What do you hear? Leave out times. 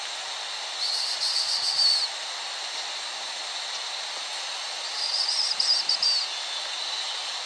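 Steady outdoor hiss.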